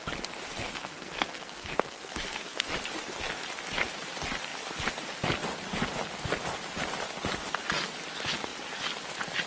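Steady rain with irregular sharp taps of raindrops, and footsteps on a wet gravel road.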